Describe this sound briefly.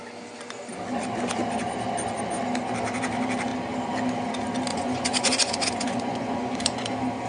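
Metal spatula scraper rasping rust and softened gunk off a rusty old vise, in irregular scraping strokes.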